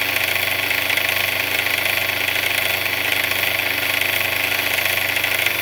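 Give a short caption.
A big mixer running steadily with an even, unchanging engine-like drone.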